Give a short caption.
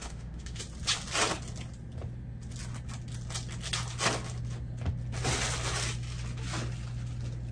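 Foil trading-card pack wrappers being torn open and crinkled, with cards handled and stacked, in irregular short bursts over a steady low hum.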